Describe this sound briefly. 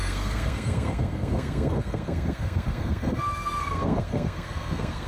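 Scorpion automated side-loader garbage truck working a row of carts: the diesel engine runs under load while the hydraulic arm sets down, grabs and lifts carts, with knocks from the carts and arm and short air-brake hisses.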